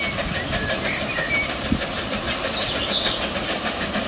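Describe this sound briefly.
Henschel Monta narrow-gauge steam locomotive and its coaches running slowly on 600 mm track, coming closer: a steady running noise from the wheels on the rails that grows gradually louder, with a couple of single sharp clicks.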